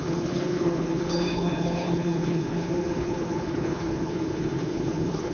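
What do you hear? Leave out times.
Layered ambient soundscape: a steady rushing noise bed.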